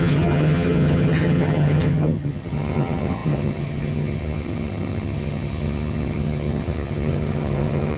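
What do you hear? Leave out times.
Gondola lift cabin running.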